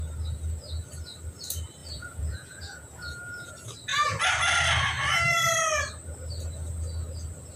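A rooster crowing once, a call of about two seconds starting a little before the middle, with its pitch falling at the end. Faint short bird chirps repeat throughout.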